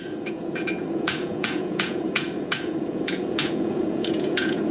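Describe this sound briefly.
Hand hammer striking a red-hot steel horseshoe on an anvil as the shoe is hot-shaped.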